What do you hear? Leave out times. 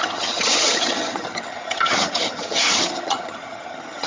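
Handling noise: short bursts of rubbing and rustling, with a few sharp light clicks as a small welded metal sculpture is held and turned close to the microphone.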